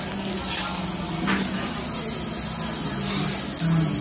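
Steady hissing noise with faint, broken voices in the background.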